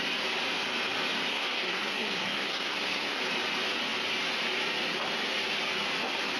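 Steady, unchanging machine hiss, with two faint clicks about five and six seconds in.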